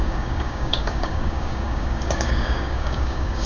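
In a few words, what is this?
computer mouse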